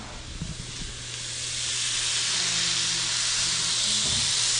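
Raw steak sizzling on the hot plate of a round electric indoor grill, just after it was laid on. It makes a steady hiss that swells over the first couple of seconds.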